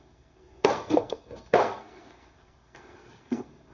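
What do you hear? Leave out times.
Sharp metallic clinks and knocks with brief ringing, from tools and a spray can being handled on a steel workbench.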